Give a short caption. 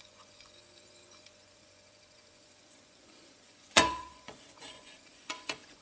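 Low steady hum with scattered faint clicks and ticks.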